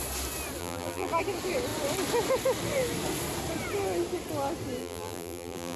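Indistinct background chatter of several voices over a steady low background rumble.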